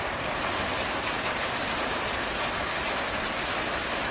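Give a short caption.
Steady rain falling on a corrugated tin roof, with water running off its edge.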